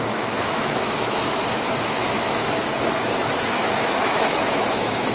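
C-130 Hercules turboprop engines running as the aircraft taxi past, a steady rush of propeller and engine noise with a thin high whine over it.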